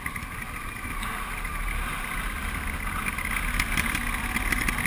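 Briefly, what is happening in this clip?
Honda Africa Twin's parallel-twin engine running steadily under way on a dirt trail, heard from the rider's helmet.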